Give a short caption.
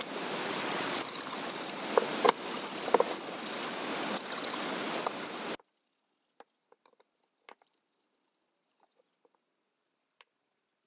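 Hand-sanding a peeled wooden branch with sandpaper.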